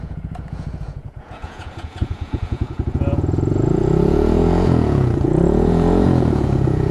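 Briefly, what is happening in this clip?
Honda Monkey 125's single-cylinder four-stroke engine idling steadily.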